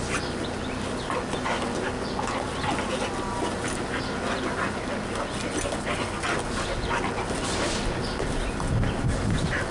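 Two dogs play-wrestling on grass: scuffling with many short, irregular noises from the dogs, and a few brief low sounds near the end.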